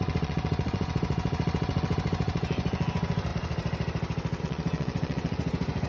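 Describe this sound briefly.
Riding lawnmower's small petrol engine running steadily at a constant speed, with an even, rapid firing beat.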